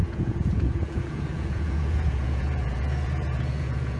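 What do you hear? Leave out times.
Motor vehicle engine running in street traffic.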